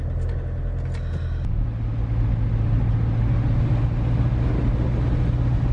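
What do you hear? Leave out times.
A few knocks and clicks as someone settles into a van's driver's seat.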